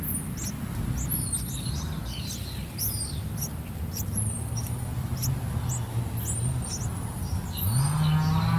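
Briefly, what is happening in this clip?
Yellow-vented bulbul nestlings giving many short, high, thin begging chirps while a parent feeds them at the nest.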